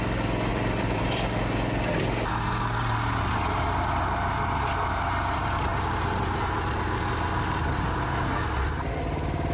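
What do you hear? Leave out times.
Small engine of a pipe-rail crop-clearing machine running steadily as it winds up spent tomato plants, its tone shifting a couple of times.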